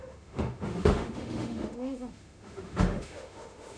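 A few dull knocks and bumps of household things being handled and moved about, the loudest about a second in and again near three seconds, with a brief faint voice in between.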